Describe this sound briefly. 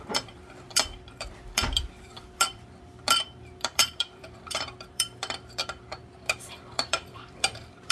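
Metal utensil stirring melting crayon wax in a glass bowl, clinking sharply against the glass many times at an irregular pace.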